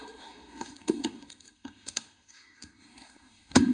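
Small spring-loaded thread snips cutting packing tape on a cardboard box, heard as scattered clicks and short scrapes, with one sharper knock a little before the end.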